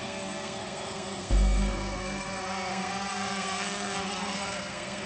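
Walkera QR X350 Pro quadcopter hovering close by: a steady buzzing drone of its motors and propellers, with several steady tones held throughout. A brief low thump about a second in.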